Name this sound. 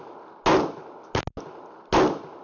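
gunshot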